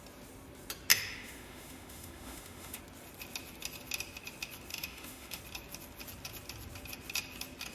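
Hand tool working on the metal cylinder head of a disassembled Yamaha Tricity 300 engine. A single sharp metallic clink comes a little under a second in, then quick light clicking from about halfway on.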